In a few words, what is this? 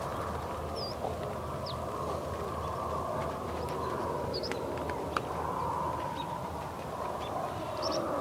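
cooking utensils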